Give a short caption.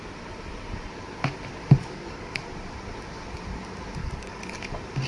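A paperback picture book being handled, closed and turned over by hand: a few soft knocks and paper rustles over a steady background hiss.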